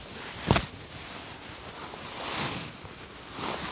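Cushion brush drawn back through long hair a few times, soft rustling swishes, with a single thump about half a second in.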